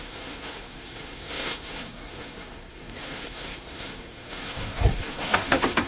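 Plastic bag and cloth rustling as they are handled, in several short bouts. A loud thump comes about five seconds in, followed by a few short high-pitched sounds near the end.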